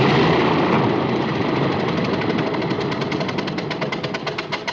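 Old propeller plane's piston engine running in flight, a rapid, even beat that grows clearer as the engine sound slowly fades.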